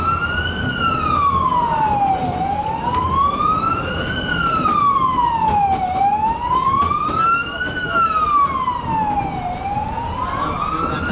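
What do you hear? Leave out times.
Emergency vehicle siren in a slow wail.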